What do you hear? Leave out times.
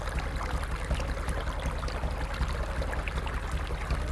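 Shallow stream trickling over rocks, with scattered small water ticks, over a low, rapidly pulsing rumble.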